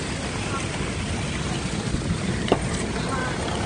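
Steady low road rumble of a car heard from inside the cabin while driving, with a single sharp click a little under three seconds in.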